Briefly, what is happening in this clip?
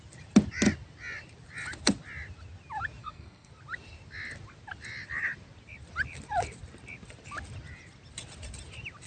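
Iranian teetar partridges giving short, repeated calls in clusters of a few notes, with scattered sharp clicks in between.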